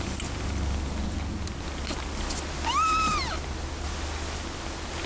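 A 15-day-old Siamese kitten gives one short, high mew, rising then falling, about two and a half seconds in, over a steady low purring. A few faint clicks come before it.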